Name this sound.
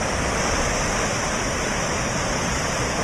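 ocean surf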